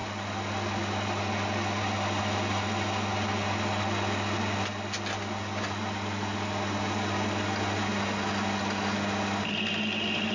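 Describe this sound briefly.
Milling attachment spindle running on a Myford ML7 lathe, with an end mill cutting a keyway slot in a steel shaft: a steady motor hum with cutting noise.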